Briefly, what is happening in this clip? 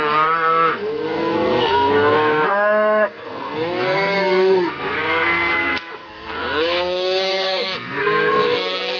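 A herd of beef cows and calves mooing, many calls overlapping one another almost without pause.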